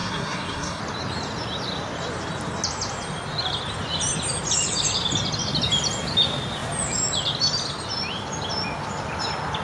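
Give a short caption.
Small songbirds chirping and singing in scattered high trills over a steady outdoor background hiss.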